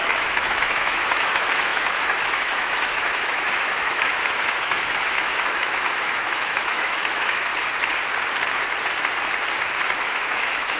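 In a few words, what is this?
applause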